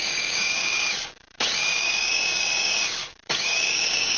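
Mini food processor's motor run in three short pulses, chopping tomato chunks into pulp. Each pulse is a steady whine that rises as the blade spins up and falls away as it stops, with brief gaps between.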